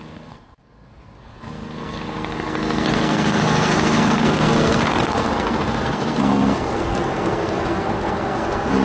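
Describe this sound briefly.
Diesel tractor engine running steadily.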